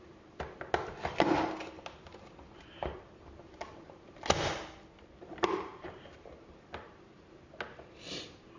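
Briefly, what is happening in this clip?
Manual push-down vegetable dicer being pressed shut again and again.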